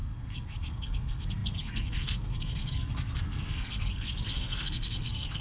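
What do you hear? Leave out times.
A flock of small songbirds chirping and twittering, many short calls overlapping, over a steady low rumble.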